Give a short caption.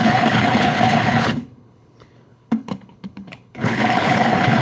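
Countertop food processor pulsed while blending chopped chocolate with hot cream into ganache.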